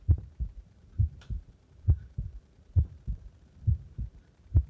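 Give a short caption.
A human heart beating at rest: steady, regular double thumps (lub-dub), deep and low-pitched.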